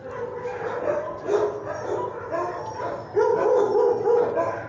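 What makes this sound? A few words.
dog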